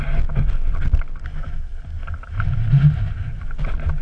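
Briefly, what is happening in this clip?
Steady low rumble of wind and movement noise on a body-worn GoPro's microphone, with scattered clicks and scrapes of boots and trekking poles on snowy rock.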